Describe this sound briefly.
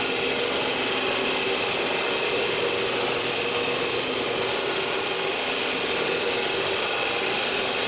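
Horizontal metal-cutting band saw running steadily through a metal bar on its original stock blade: an even machine noise with a steady whine in it, starting and stopping abruptly.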